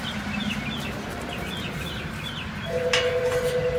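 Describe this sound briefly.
Small birds chirping repeatedly over a low outdoor rumble.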